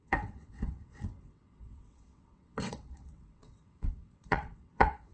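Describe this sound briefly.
Kitchen knife chopping boiled egg whites on a wooden cutting board.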